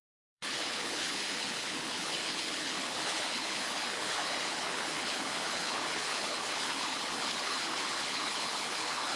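Abrasive blast nozzle spraying medium-grit glass media onto a car body shell: a steady, loud hiss that starts abruptly about half a second in and cuts off suddenly at the end.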